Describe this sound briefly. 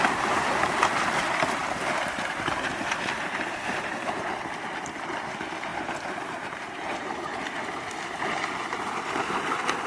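Flexible plastic rescue litter dragged over a gravel road.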